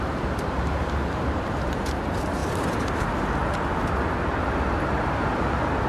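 Steady outdoor city noise: a low rumble and a wash of distant traffic, with a few faint clicks.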